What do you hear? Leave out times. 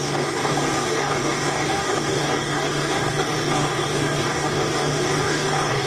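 Electric stand mixer with a wire balloon whisk whipping a white liquid in a stainless steel bowl: after a few clicks.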